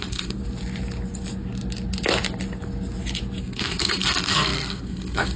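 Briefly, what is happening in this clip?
Reformed gym chalk crumbled and crushed by hand, with scattered soft crackles and crunches, two short bursts of crumbling, and a few sharp snaps as harder pieces break.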